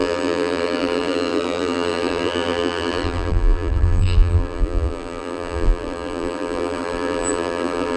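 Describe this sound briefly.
Radio-controlled model excavator working.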